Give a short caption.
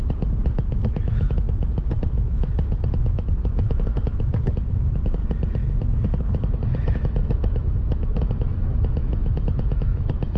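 A vehicle engine running steadily under a heavy low rumble, its firing heard as a rapid, even pulse.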